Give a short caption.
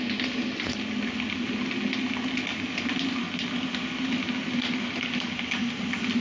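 Model train running along the track: a steady motor hum with many irregular clicks from the wheels on the rails.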